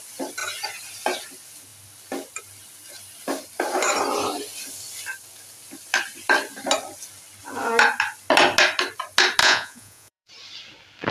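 Metal spoon stirring shredded chicken in an aluminium frying pan, clinking and scraping against the pan over a faint sizzle of frying in ghee. A quick run of strikes comes about two-thirds of the way in, then a single loud knock as the spoon is laid down in the pan.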